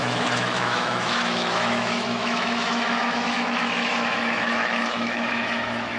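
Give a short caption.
A pair of Fuji T-3 trainers' piston engines and propellers droning as they pass overhead in formation.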